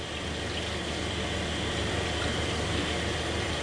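Tap water running steadily from a sink faucet and splashing over a hand held under the stream as it is rinsed.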